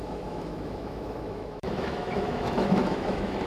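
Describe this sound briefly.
Feed mixer wagon running with its augers turning, a steady mechanical rumble.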